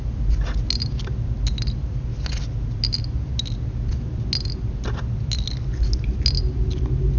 Sound effects > Objects / House appliances
item drop matchsticks individually on cold floor
Dropping used matchsticks individually on a cold floor. Recorded with Zoom H2.